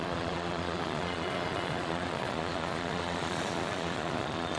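Steady drone of a diesel locomotive's engine as it runs slowly over yard tracks, blended with a constant wash of traffic noise.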